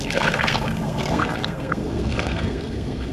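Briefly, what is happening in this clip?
Water bubbling and gurgling underwater, in short scattered bursts over a low steady hum.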